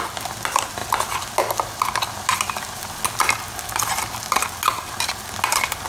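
A steel spoon tapping and scraping against the rim and inside of a stainless-steel mixer-grinder jar as ground coconut paste is knocked out into a pan: a run of sharp metallic clicks, two or three a second.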